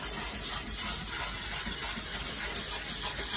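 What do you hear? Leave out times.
Dye-soaked cloth pad rubbing over a spruce acoustic guitar top, a continuous scrubbing.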